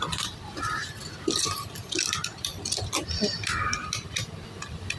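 A run of sharp, irregular clicks and taps as a TV's T-CON circuit board is handled and its flat ribbon cable is fitted into the connector.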